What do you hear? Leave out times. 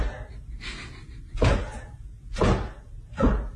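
Golden retriever's tail thumping on a hardwood floor as it wags while lying down.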